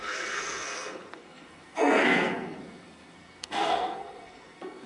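A man breathing hard with effort while rowing a heavy 55 kg dumbbell one-armed. A drawn-in breath comes first, then a forceful exhale about two seconds in, the loudest sound, and another breath near four seconds, just after a short click.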